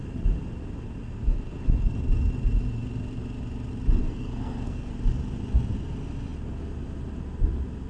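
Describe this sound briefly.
Motorcycle engine running at road speed under heavy wind buffeting on the microphone. The wind comes in irregular gusts over a steady low rumble.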